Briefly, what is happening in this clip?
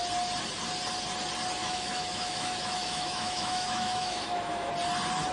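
Vacuum cleaner running steadily as its hose is drawn over a cat's fur: a constant whine over a rush of air.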